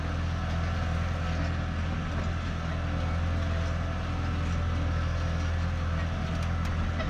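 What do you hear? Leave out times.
Tractor engine running steadily under load, with a strong, even low hum, as it pulls a mole plough through the ground to lay water pipe.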